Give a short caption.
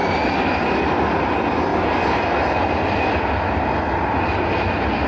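Airbus A320 airliner's CFM56 turbofan engines running loudly and steadily as the jet rolls along the runway after landing.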